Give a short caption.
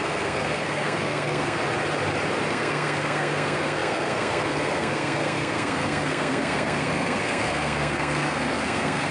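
Steady rushing of an artificial waterfall pouring into an otter exhibit pool, with a low hum that comes and goes underneath.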